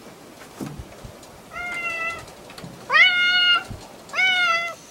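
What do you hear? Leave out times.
Tabby cat meowing repeatedly.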